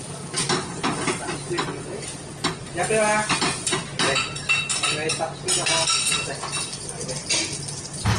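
Metal tongs clanking and scraping against a wok as food is stir-fried over a gas burner, in irregular clatters, with food sizzling underneath.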